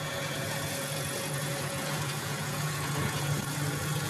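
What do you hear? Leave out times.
Puffed-snack food extruder running: a steady mechanical hum with a low drone and a faint high whine over a busy machine hiss.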